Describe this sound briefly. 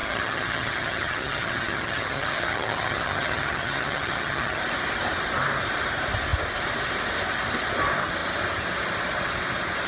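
Miyano BND-34C3 CNC lathe running through a machining cycle: a steady mechanical running noise from the spindle and cutting, with a few short clicks and knocks scattered through it.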